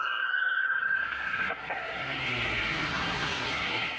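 Ambulance siren wailing, a single tone rising slowly, for about the first second and a half. It cuts off abruptly with two sharp knocks, and a steady rushing noise follows.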